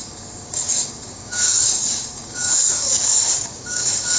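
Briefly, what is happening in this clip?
Small electric motors or servos of a radio-controlled truck whirring in about a dozen short bursts as the transmitter controls are worked.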